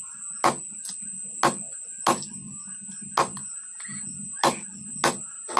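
A large knife chopping raw chicken on a thick wooden chopping block: seven sharp chops at uneven spacing, about one every second or less.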